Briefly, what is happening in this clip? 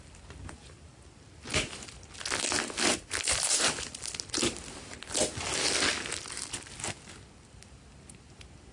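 Hands squeezing, folding and stretching thick purple slime mixed with small foam beads: clusters of wet crackling and popping clicks.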